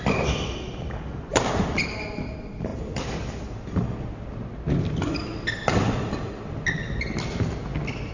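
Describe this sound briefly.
Badminton rackets striking a shuttlecock in irregular sharp hits, from this and neighbouring courts, with sports shoes squeaking briefly on the wooden court floor.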